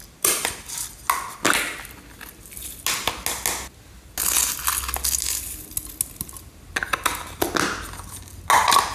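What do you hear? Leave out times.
Plastic slime containers being handled and opened by hand: scattered light clicks and several short bursts of peeling, crinkling plastic.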